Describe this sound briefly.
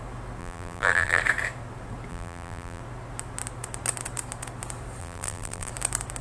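Handling noise from a dynamic microphone's metal grille and body being handled and reassembled.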